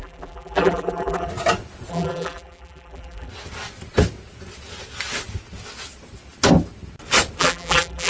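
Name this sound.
rubbing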